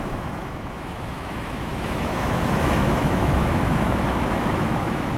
南興村, Dawu Township - Sound of the waves
Sound of the waves, The weather is very hot
Zoom H2n MS +XY